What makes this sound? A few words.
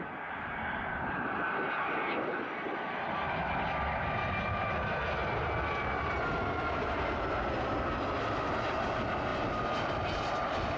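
jet airliner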